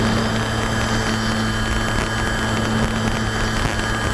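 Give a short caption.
RC model airplane's motor and propeller running, heard through the plane's onboard camera, with a steady low drone and a loud rush of air.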